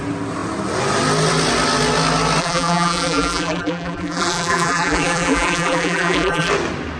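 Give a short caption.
Several monster trucks' supercharged V8 engines running and revving as they drive around the dirt arena.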